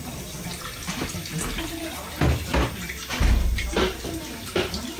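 Kitchen tap running into a stainless-steel sink while a plate is washed by hand, with a few sharp knocks and clatters of dishware against the sink, the two loudest close together about halfway through.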